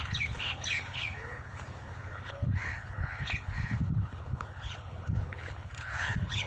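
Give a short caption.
Birds calling in short repeated calls.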